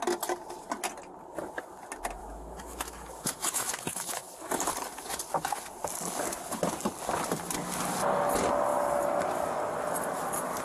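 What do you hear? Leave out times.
Short clicks and knocks of a police officer handling controls and gear in the driver's seat of a parked Ford patrol car and getting out.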